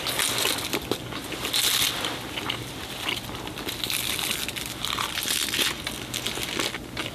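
Close rustling and crinkling of a hand-held wrap of napa cabbage and seaweed being filled with gwamegi and folded, with scattered small clicks.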